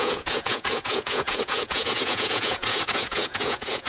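Fast, even run of scratchy ticks as the abrasive belt of a homemade belt sander is worked by hand while it is tensioned and fitted.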